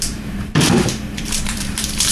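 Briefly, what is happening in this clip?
Clear plastic wrapping on a trading card box crinkling and tearing as it is pulled off by hand.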